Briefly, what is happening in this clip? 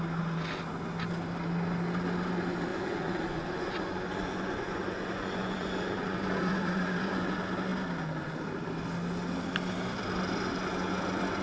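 Jet ski engine running under throttle to drive a flyboard.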